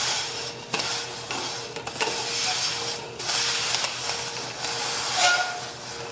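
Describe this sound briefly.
Red plastic party cups being slid and shuffled rapidly across a wooden tabletop: a continuous scraping, rubbing sound broken by frequent light taps as the cups knock together and are set down.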